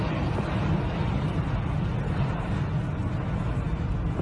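Airbus A380 airliner's four jet engines at takeoff power in a steep climb, heard from the ground as a steady, deep rumble.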